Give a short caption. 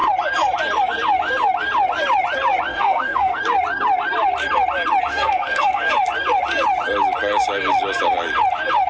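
Emergency vehicle siren sounding continuously in a fast yelp.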